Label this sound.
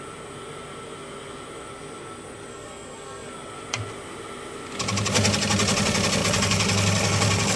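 wood lathe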